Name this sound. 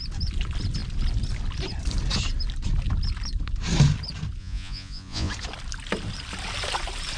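outboard motor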